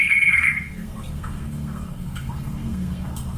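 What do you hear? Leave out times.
Sooty-headed bulbul calling.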